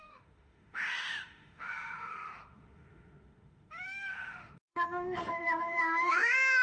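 Cats yowling at each other in a series of short drawn-out calls, with two harsher, noisier screeching cries in between. After a short break, one cat gives a single long meow that rises and then falls near the end.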